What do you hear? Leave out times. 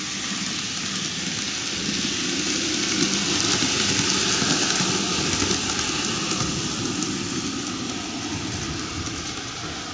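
N-gauge model trains, a TOMIX KiHa 8200 set and a Meitetsu 8800 Panorama DX set, running on canted TOMIX track: small motors whirring and wheels clicking along the rails.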